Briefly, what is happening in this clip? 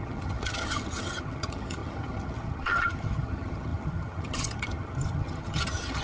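Split firewood pieces being pulled from a stacked pile, wood knocking and clattering against wood.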